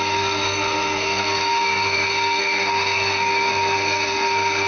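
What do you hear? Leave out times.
Schneeberger Centromat grinding machine running under power: a steady motor hum with several high whines from its spindles.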